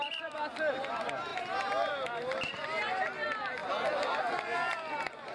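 Crowd of many voices shouting and calling out over one another, with scattered sharp clicks.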